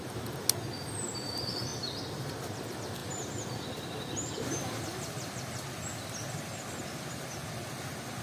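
Outdoor rural ambience: a steady low rush of background noise, with small birds chirping briefly several times and one sharp click about half a second in.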